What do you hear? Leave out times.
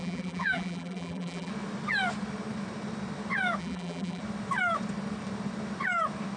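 Kitten with ear mites meowing over and over while its ear is swabbed clean.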